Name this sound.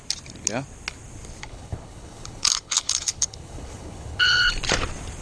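pistol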